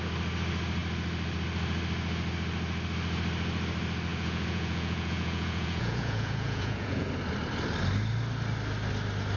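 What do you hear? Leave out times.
Diesel engine of a tracked armoured vehicle-launched bridge, running steadily at a constant speed.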